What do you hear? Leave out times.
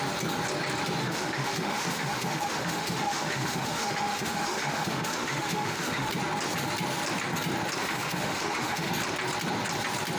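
Nut-making machinery running steadily: a dense, fast mechanical clatter over a steady hum, with no let-up, from wire-fed nut-forming machines on a factory floor.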